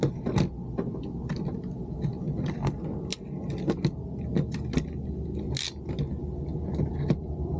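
Sharp plastic clicks and knocks of a phone being fitted into a phone holder on a gooseneck dashboard mount, over a steady low rumble, with a short hiss about five and a half seconds in.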